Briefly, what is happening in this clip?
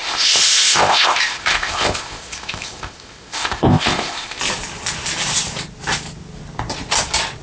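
Sheets of designer paper rustling and sliding as they are handled.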